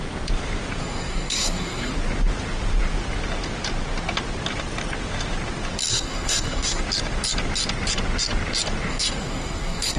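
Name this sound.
socket ratchet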